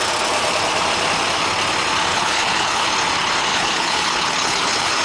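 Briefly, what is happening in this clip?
School bus engines idling steadily.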